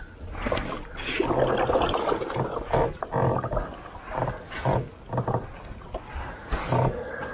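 Canoe paddle strokes in lake water: the wooden blade splashes in and pulls through about every two seconds, with water swishing along the hull between strokes.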